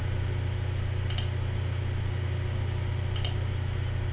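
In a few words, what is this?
computer mouse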